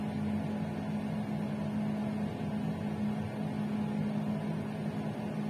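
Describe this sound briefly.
Passenger train running along the line, heard from its rear end: a steady low hum with a fixed tone over a continuous rumble.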